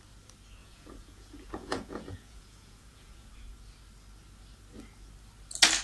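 Mostly quiet room tone with a few brief, soft handling noises about two seconds in, from hands working a plastic charger and a glue applicator at its cable joint. A short, louder noise comes just before the end.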